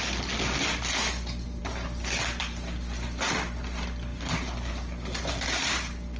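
Christmas wrapping paper being torn off a gift box in a series of short, irregular rips and rustles, the loudest about five and a half seconds in.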